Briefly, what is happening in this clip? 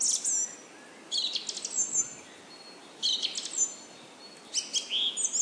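Small birds singing and chirping.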